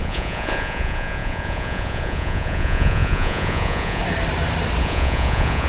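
Gold Coast G:link tram, a Bombardier Flexity 2 light-rail vehicle, pulling away from the stop: a steady low rumble with a faint high electric whine that slowly rises in pitch from about four seconds in as it gathers speed.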